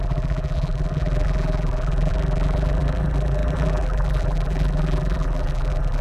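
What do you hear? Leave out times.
KTM 390 Adventure's single-cylinder engine running as the motorcycle is ridden offroad, with a heavy low rumble that swells and eases several times as throttle and load change.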